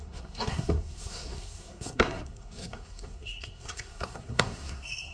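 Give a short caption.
Irregular plastic clicks and knocks from handling a Mercedes W204 front SAM control unit and its wiring-harness connectors as they are worked loose and fitted.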